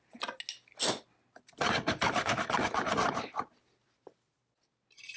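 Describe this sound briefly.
Small steel parts, bolts and hand tools clinking, tapping and scraping against the cast-iron frame of a Foley Automatic Filer Model 61 saw sharpener as it is put back together.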